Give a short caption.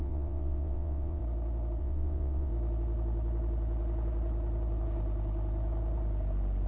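Ford Focus ST/RS turbocharged five-cylinder engines running loud and low as the cars creep slowly by.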